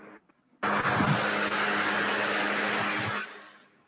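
A loud, steady rushing noise with a low hum, starting suddenly about a second in and fading out near the end.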